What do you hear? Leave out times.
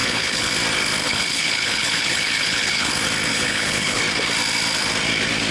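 Chainsaw engine idling steadily while the saw rests on its Alaskan mill frame.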